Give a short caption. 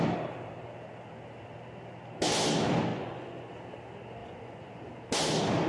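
Gunshots echoing under a covered range roof: about twenty shots at uneven gaps, some in quick runs of two or three, of varying loudness.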